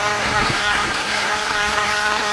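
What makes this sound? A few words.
drone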